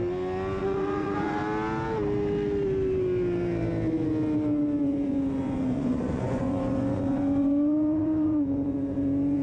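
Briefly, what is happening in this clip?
BMW S1000RR inline-four engine at racing speed, heard on board: its pitch repeatedly climbs and drops back as the rider accelerates, shifts and slows for corners, over a steady rush of wind.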